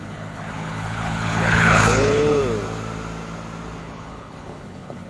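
A motor vehicle passes by on the road: its engine swells to a peak about one and a half seconds in, then fades away.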